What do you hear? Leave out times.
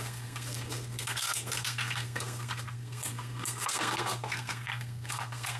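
Stiff plastic clamshell packaging being pried and pulled apart by hand.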